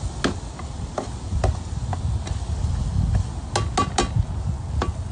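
Metal spatula stirring and scraping fried onion paste and whole spices in a large metal pot, with sharp clinks where it strikes the pot, three in quick succession about three and a half seconds in, over the sizzle of frying.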